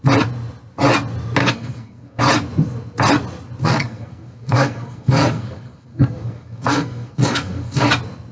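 Knife chopping shrimp into small pieces on a cutting board: sharp, irregular knocks of the blade against the board, about one or two a second, with a light scraping between strokes.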